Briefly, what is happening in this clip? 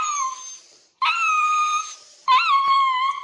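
Dogs crying while held for an injection: first a small chihuahua-type dog's loud, high-pitched cries, one after another.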